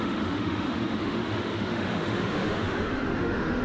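A full pack of motocross bikes revving hard together as they launch off the start gate, many engines blending into one dense, steady wall of engine noise.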